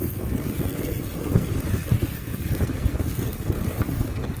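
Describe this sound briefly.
Wind buffeting the microphone: a steady low rumble that swells and dips without a break.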